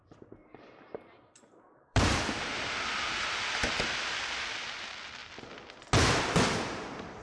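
Aerial fireworks going off: small pops at first, then a loud burst about two seconds in that trails off into a long rush of noise for several seconds, and two more bursts close together about six seconds in that fade away.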